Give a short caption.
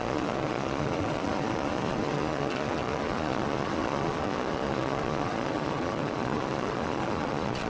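Narrow-gauge forest railway train running steadily: the diesel locomotive's engine drone over wheel and rail noise, with a few faint clicks.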